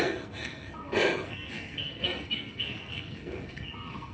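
Small birds chirping and calling repeatedly in the background, with two brief louder noises about a third of a second and a second in.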